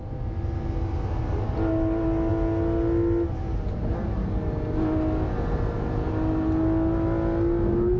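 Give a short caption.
Porsche 911 GT3 RS's 4.0-litre flat-six running hard on a fast lap, its pitch stepping down and sliding back up as speed and throttle change.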